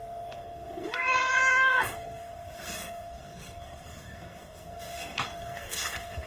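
A blue British Shorthair cat gives a single meow about half a second in, lasting about a second, sliding up at the start and then holding its pitch. A few seconds later come a couple of sharp clicks, over a faint steady hum.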